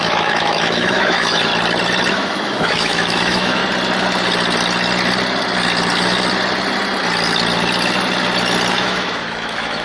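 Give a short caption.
Farm tractor's diesel engine running hard under heavy load as it drags logs through mud, its front wheels lifted off the ground by the strain.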